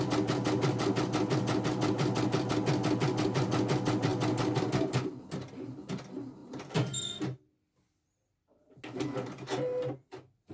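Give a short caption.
CNY portable embroidery machine stitching out a test design.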